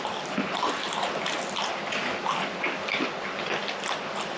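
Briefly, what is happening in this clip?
A person chewing a soft baked fatayer pastry close to the microphone: quiet, irregular wet mouth clicks and smacks.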